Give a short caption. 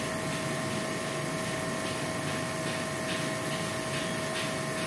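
A machine running steadily.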